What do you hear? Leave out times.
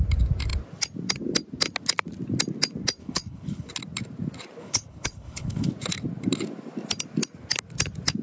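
A flat metal tool scraping and prying at gravelly soil around buried crystals. Many irregular sharp clicks as grit and small stones are knocked loose.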